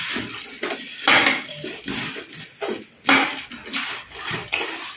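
Puffed rice (muri) being scooped by hand off plates and chewed, with irregular rustling, scraping and crunching; the loudest scrapes come about a second in and again about three seconds in.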